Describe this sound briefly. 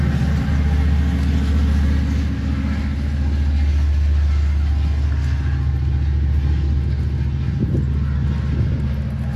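EMD F59PHI diesel locomotive hauling a bilevel Sounder commuter train away: a steady, loud low rumble of the engine and rolling train that stays fairly even throughout.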